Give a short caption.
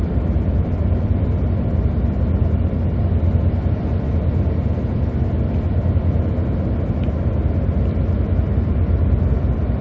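Engines of the patrol vessel PM-27 Yoshino running steadily as she gets under way, a continuous low drone with a deep hum.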